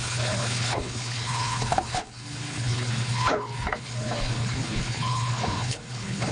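Metal spatula and knife scraping and knocking against a steel wok as ground meat is stir-fried, with a sizzling hiss and a steady low hum underneath. The scraping comes in repeated strokes about once a second, some of them giving short squeaky tones.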